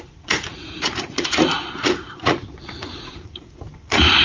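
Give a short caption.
Scattered clicks, taps and scrapes of a screwdriver and wires being handled at a dishwasher's screw terminal block.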